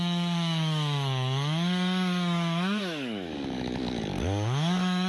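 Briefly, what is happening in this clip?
Two-stroke chainsaw cutting into a pine trunk.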